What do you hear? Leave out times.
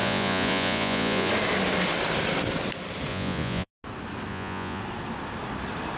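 City transit buses' diesel engines pulling away and accelerating, heard in three separate takes.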